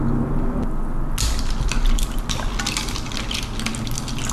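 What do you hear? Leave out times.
Blanched bok choy being rinsed and squeezed by hand over a steel bowl of ice water: water drips and splashes.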